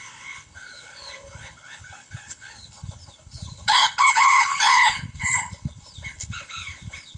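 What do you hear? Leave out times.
Red junglefowl roosters.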